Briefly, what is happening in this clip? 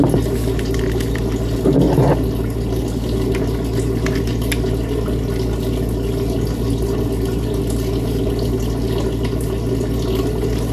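Steady rushing background noise like running water, under faint clicks of a plastic phone holder and its packaging being handled.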